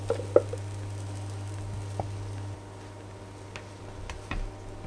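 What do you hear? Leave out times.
Protein-pancake batter poured from a wooden cup into a nonstick mini-pancake pan.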